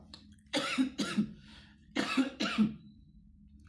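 A man coughing, two short double coughs about a second and a half apart.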